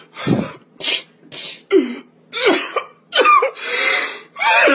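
A man crying hard: a string of short sobs and gasping breaths, some breaking into a wavering wail.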